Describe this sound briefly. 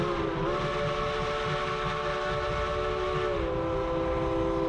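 A steam train approaches with a rumble.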